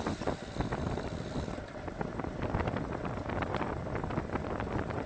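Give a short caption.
Wind buffeting the microphone of a bike-mounted camera on a road bike at race pace, with tyre and road noise.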